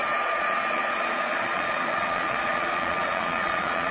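Handheld embossing heat tool blowing hot air steadily to shrink heat-shrink tubing, its fan hiss carrying a steady whine that settles right at the start after the motor spins up.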